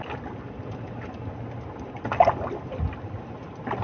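Steady low wind and water noise in a small fibreglass boat at sea, broken by a few brief short sounds, including a low knock about three seconds in.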